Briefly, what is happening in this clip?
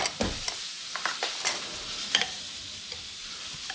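Birria tacos frying on an oiled plancha, a steady sizzle.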